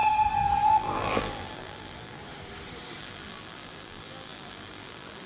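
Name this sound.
steam locomotive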